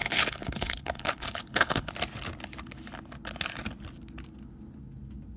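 Foil wrapper of a 2017-18 Status basketball card pack crinkling and tearing as the pack is opened by hand. The crackling stops about four and a half seconds in.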